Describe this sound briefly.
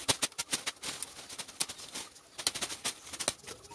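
Cut leafy tree branches rustling and crackling as they are handled and dragged, with many sharp knocks and cracks from chopping that come in clusters.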